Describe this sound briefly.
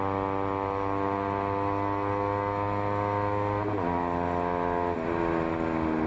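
Honda CBR150R single-cylinder engine running through an aftermarket Daytona x Proliner short exhaust while riding.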